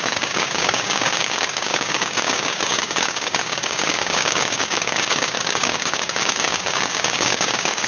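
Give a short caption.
Heavy rain falling steadily.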